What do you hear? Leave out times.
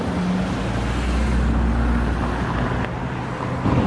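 Steam locomotive 213.902 blowing off and working steam while shunting, heard as a steady rush mixed with road traffic and wind on the microphone, with a low hum that shifts in pitch. The sound changes abruptly a few times.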